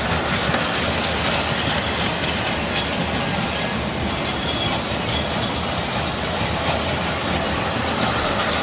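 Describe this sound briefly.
G-scale model freight train rolling steadily around a curved brass track loop: a continuous rumbling clatter of the cars' wheels on the rails, with a faint high whine that comes and goes.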